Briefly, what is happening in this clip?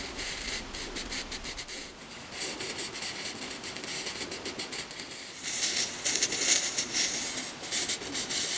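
Crackling fizz of electrochemical etching: an electrolyte-soaked cotton swab electrode, powered from a 24 V supply, is dabbed over the stencil on a steel cleaver blade.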